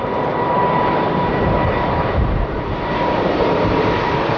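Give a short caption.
Boeing 777-300ER's two GE90-115B turbofans at takeoff power during climb-out.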